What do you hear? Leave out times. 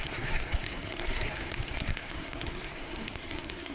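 Skis running through deep powder snow: a steady hiss of snow with many small crackles, uneven in loudness as the skier turns.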